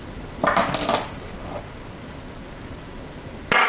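Go stones clicking against one another as a hand gathers them, then a single sharp click near the end as a black go stone is set down on a wooden go board, with a brief ring.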